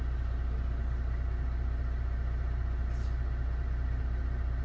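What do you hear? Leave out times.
Diesel engine of a DAF DB250 double-decker bus idling steadily with a deep, constant hum.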